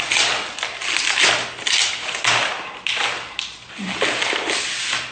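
Packaging wrap crinkling and rustling as it is pulled by hand off a vase, in irregular crackly bursts with short pauses between.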